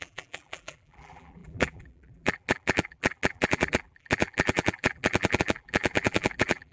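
Shocker RSX electropneumatic paintball marker firing rapid strings of shots, heard close up from a camera mounted on its barrel. A short string comes right at the start, then a single shot, then from about two seconds in, bursts of about ten shots a second with brief pauses, stopping shortly before the end.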